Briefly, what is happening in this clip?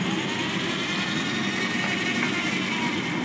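SCORBOT-ER4u robot arm's motors whining as the arm moves its gripper down to a cube on the conveyor.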